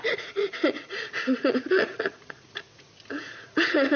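Indistinct, wordless vocal sounds from a person in short stretches, with a brief lull a little before three seconds in.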